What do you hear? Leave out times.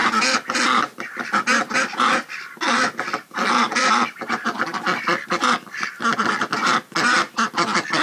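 A flock of Indian Runner ducks quacking continuously, many birds calling over one another.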